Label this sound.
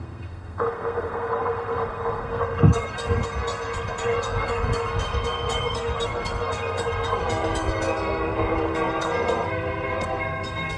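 train horn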